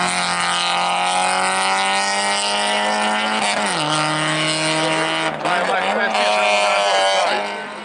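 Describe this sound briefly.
Peugeot 106 Rallye's 1.3-litre four-cylinder engine driven hard at racing speed, its revs climbing, holding and dropping again with gear changes and lifts.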